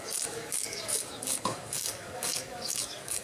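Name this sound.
fish scaler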